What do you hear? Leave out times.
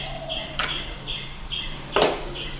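Peanuts being stirred by hand in hot oil in a small non-stick frying pan on a gas stove, with a few sharp knocks and clinks against the pan.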